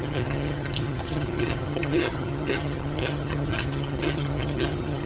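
A person chewing a crisp, slightly over-baked chocolate chip cookie with peppermint crunch chips, a steady run of short crunches about two a second.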